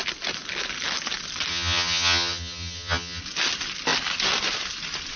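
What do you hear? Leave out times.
Food sizzling in a hot pan.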